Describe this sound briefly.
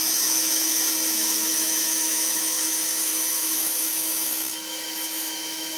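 Wood lathe running while a gouge cuts a spinning wooden blank: a steady motor hum under the hiss and rasp of the tool shaving the wood.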